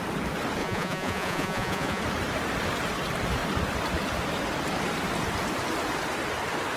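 Steady rushing of river current flowing past a kayak and around wooden bridge pilings, with wind buffeting the microphone in low, uneven gusts.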